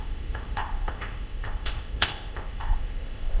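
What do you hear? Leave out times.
Table tennis rally.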